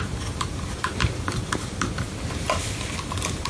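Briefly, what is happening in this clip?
Precision screwdriver turning small screws out of a plastic speaker housing: faint, irregular clicks and ticks.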